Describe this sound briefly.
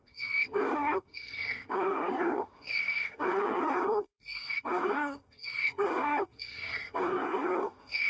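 Donkey braying over and over in hee-haw runs: short, high notes alternate with longer, lower ones.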